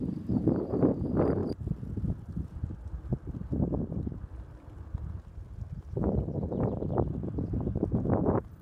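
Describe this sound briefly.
Wind buffeting the microphone of a camera riding on a moving touring bicycle, in gusts that swell and fade.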